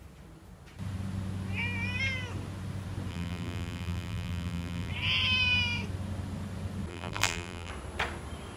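A domestic cat meowing twice, the second call longer and louder. Two sharp clicks follow near the end, from the door handle being worked.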